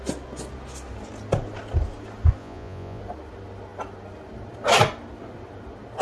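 Palette knife working paint on a stretched canvas: a few faint clicks and two soft low knocks, then two short scraping strokes near the end.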